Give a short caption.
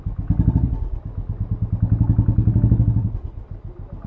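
Royal Enfield Bullet 500 EFI's single-cylinder engine running, freshly rebuilt after half-engine work.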